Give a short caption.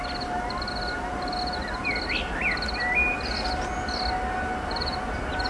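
Boeing 787-9 jet engines at reduced takeoff power during the takeoff roll: a steady whine of two held tones that creep slightly higher, over a low rumble.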